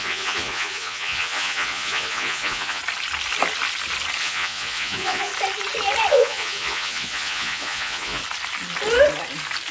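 Chicken tenders deep-frying in hot oil in a square pan with a wire fry basket: a steady, dense crackling sizzle. A short rising pitched sound stands out about eight and a half seconds in.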